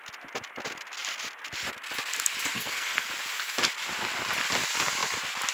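Rain pattering on a hail-damaged roof and leaking through onto plastic sheeting: a dense crackling patter of drops that thickens into a steady hiss from about one and a half seconds in. The roof is cracked and holed by hail, so the rain comes inside.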